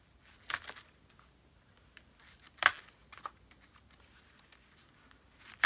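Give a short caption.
Small screws being pushed through a paper card and handled: scattered light clicks and paper crinkles.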